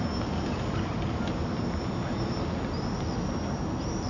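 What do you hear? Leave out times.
Steady outdoor background noise with a constant thin, high-pitched tone.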